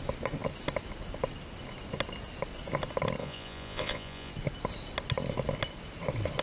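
A pack of beagles barking in short, scattered yelps as they run a rabbit. The loudest yelps come about four and five and a half seconds in.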